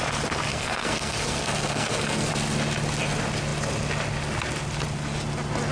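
Footsteps crunching on loose desert gravel: light, irregular clicks and crackle over a faint steady low hum.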